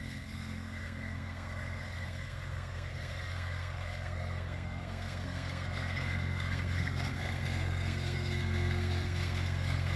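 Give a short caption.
Duromax 208cc single-cylinder engine on a lawn-tractor go-kart running steadily at speed, governor removed and a rev-limiting ignition coil fitted.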